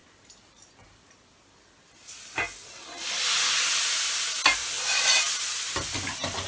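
Rice-flour bánh xèo batter poured into a very hot nonstick pan, starting a loud sizzle about two and a half seconds in that slowly dies away. A couple of sharp knocks, one just before the sizzle and one during it.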